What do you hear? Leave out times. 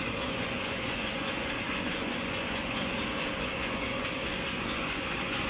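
Electric flour mill (atta chakki) running steadily while grinding grain: the belt-driven electric motor and grinding stones make a loud, constant mechanical noise with one steady whining tone through it.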